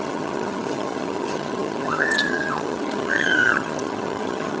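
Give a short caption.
Young Ragdoll kittens mewing.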